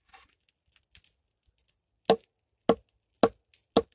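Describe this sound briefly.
Wood knocking on wood as a split log is worked into place in a wall of leaning poles: a brief rustle of bark, two loud knocks.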